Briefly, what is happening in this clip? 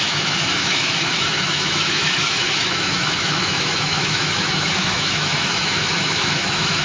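Roasted-peanut peeling machine running steadily: an even motor hum under a broad hiss.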